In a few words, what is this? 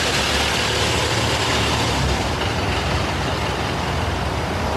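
vehicle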